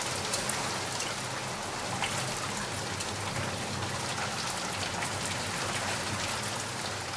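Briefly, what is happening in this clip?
Heavy rain falling steadily, a dense even hiss with the patter of countless drops hitting the ground.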